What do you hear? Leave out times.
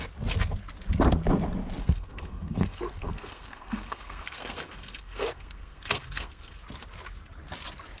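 Footsteps scuffing and knocking on large shoreline boulders as a person clambers over them, mixed with heavy rumbling bumps from a carried camera being handled.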